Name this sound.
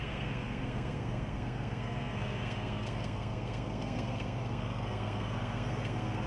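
lawn mower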